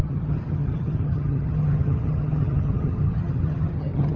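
Volksbus 17-230 city bus's diesel engine running steadily with road rumble, heard from inside the passenger cabin.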